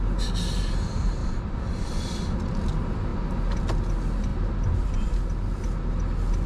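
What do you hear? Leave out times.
Road noise heard from inside a moving car: a steady low rumble of engine and tyres.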